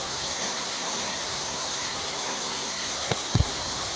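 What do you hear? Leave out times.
Waterfall rushing steadily, an even, dense hiss of falling water.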